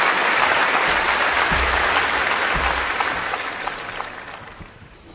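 Audience applause, dying away steadily over about five seconds.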